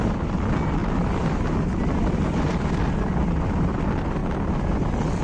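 Wind buffeting the microphone at the open side window of a moving car, over steady road and engine noise. Loud and unbroken.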